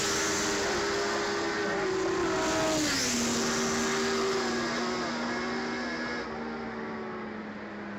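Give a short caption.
Several racing sport motorcycles running at high revs on a race track. Their engine notes step up and drop with gear changes and fall away as they pass, one after another.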